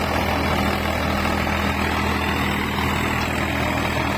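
Swaraj 855 FE tractor's three-cylinder diesel engine running hard and steady while it drives an 8-foot rotavator through the soil, with the rotavator's blades churning underneath. The engine holds its speed under the load, with no drop in RPM.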